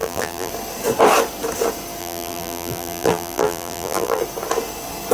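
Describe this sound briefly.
Small kitchen knife halving grapes on a plastic cutting board: irregular taps and knocks of the blade against the board, a few of them louder.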